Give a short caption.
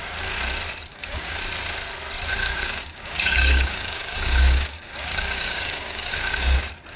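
Longarm quilting machine stitching as the machine head is guided freehand across the quilt.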